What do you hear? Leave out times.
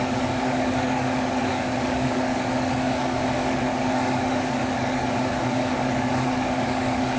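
Steady hum and whoosh of an electric kitchen fan running at constant speed, with an unchanging motor hum throughout.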